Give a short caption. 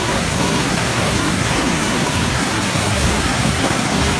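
Running water of the Mississippi River: a steady, dense rush of water noise that does not change.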